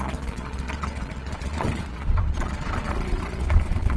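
Air-cooled surface-drive mud motor on a boat running steadily, a low engine rumble with some water and clatter over it.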